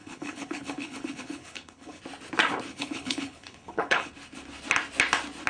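Mylar release strip being wiggled back and forth in the seam of a glider fuselage mould to work the mould halves free of the moulding: a continuous scratchy rubbing of plastic sheet on the mould, with several louder scrapes in the second half.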